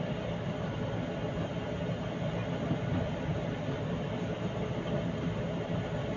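Steady engine hum and road noise inside a truck cab cruising at an even speed, with no change in pitch.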